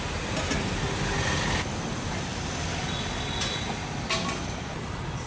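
Steady rumble of passing road traffic, with a single sharp clink about four seconds in.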